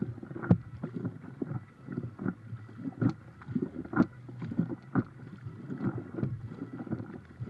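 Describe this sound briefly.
River water lapping and slapping against the hull of a floating boat right beside the waterline, in irregular splashy slaps over a continuous wash.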